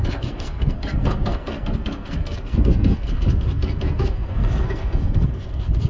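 A knife scraping and cutting on a plastic truck-bed liner, a quick run of clicks and rasps, over wind rumbling on the microphone.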